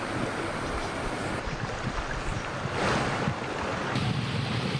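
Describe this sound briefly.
Fast-flowing floodwater rushing over land, a steady, loud rush of water with wind on the microphone.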